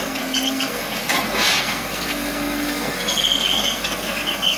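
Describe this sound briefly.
A bulldozer's steel crawler tracks squeal in repeated high bursts as it works, over the steady drone of its diesel engine.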